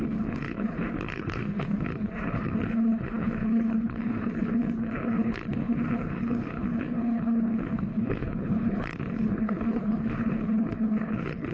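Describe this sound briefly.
Bicycle riding noise picked up by a camera on the moving bike: a steady low drone with frequent short rattles and knocks as it rolls over the pavement.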